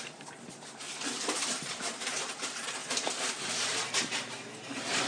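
Thick tomato sauce simmering in a saucepan, with a steady hiss and many small irregular pops as it bubbles and reduces.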